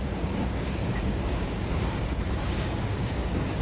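Freight train rolling across a steel girder bridge overhead: a loud, steady rumble of wheels and cars on the bridge, heaviest in the low end.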